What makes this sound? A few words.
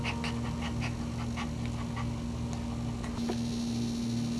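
dog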